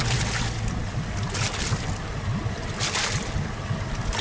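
Outboard motor running under way, with water rushing past the hull and wind gusting on the microphone.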